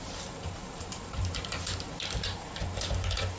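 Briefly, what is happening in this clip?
Computer keyboard keys clicking faintly and irregularly as a word is typed.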